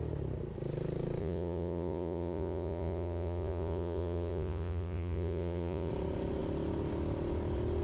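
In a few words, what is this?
motorcycle engine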